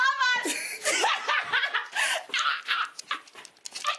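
A young man and woman celebrating with excited vocalising: a high squeal with a wavering pitch at the start, then shouting and laughter.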